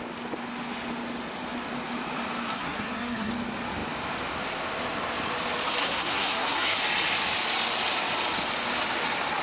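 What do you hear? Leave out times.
A double-decker bus's diesel engine running as it drives slowly past and pulls away.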